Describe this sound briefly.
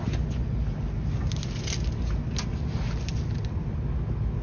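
Light metallic clicks, taps and scrapes as a front brake caliper is handled and seated over the rotor, over a steady low rumble.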